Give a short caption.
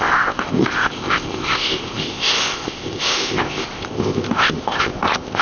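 Metal spoon scraping thick batter out of a metal bowl and clinking against the bowl and a waffle iron, with sharp clicks scattered throughout and short scraping rasps between them.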